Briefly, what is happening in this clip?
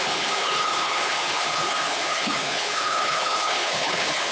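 iRobot Roomba robot vacuum running over a wooden floor.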